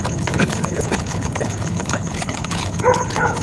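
Scattered clicks and knocks, then a dog whining in short pitched notes that step down, starting about three seconds in.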